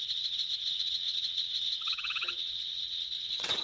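Night insect chorus: a steady, high-pitched pulsing drone of crickets or katydids, with a brief pulsed call about two seconds in and a short, sharp rustle of grass near the end.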